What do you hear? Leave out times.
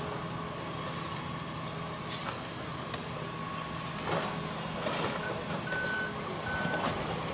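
A backup alarm beeping in runs of high, even beeps over the steady running of a diesel excavator's engine during demolition. Crashes of falling debris break in a few times.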